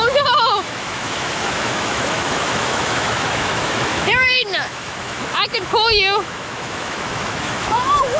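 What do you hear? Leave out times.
Shallow water rushing steadily down a sandstone rock slide, a continuous wash of noise.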